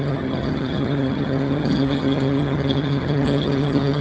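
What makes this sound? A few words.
locomotive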